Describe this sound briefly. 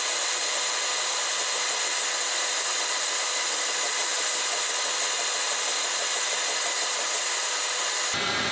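LPKF Protomat S62 PCB milling machine isolation-milling copper traces with a 90-degree-tip engraving bit: a steady high spindle whine of several held tones over a constant airy rush.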